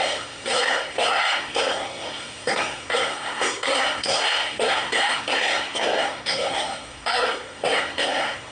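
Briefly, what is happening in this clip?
Metal spoon scraping and clinking quickly against a small saucepan while spices are stirred in hot oil, which sizzles underneath.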